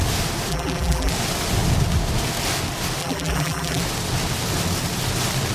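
Steady rumble and hiss of a 2023 Tesla Model Y electric car driving at highway speed in the rain: tyre noise on wet pavement mixed with rain and wind on the car.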